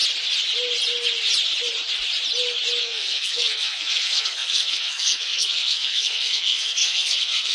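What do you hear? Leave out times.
A dense chorus of many small birds chirping steadily.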